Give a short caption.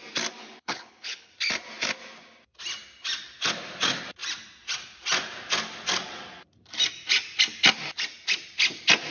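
Cordless drill working into a wooden frame.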